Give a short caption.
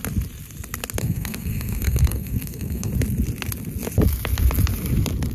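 Wood campfire crackling, with frequent sharp pops and snaps from the burning logs over a low rumble.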